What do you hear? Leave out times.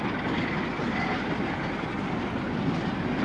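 A Class 47 diesel locomotive hauling a freight train past at close range.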